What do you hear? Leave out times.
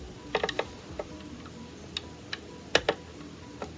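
Locking pliers clicking and tapping against the steel of an SKS rifle's receiver as they are worked onto the receiver cover pin: scattered sharp metal clicks, some in quick little clusters.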